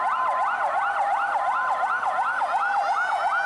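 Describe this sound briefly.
Several emergency-vehicle sirens sounding at once from the airport fire and rescue vehicles.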